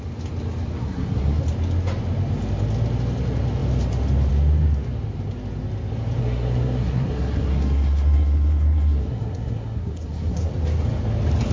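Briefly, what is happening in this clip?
Scania N230UB double-decker bus's five-cylinder diesel engine, heard from inside on the upper deck, pulling hard in several stretches with its note dropping back between them, over tyre and body rattle.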